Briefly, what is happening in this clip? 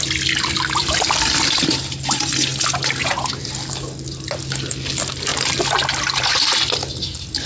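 Shallow ditch water splashing and dripping in irregular bursts as hands grope through it and handle caught fish.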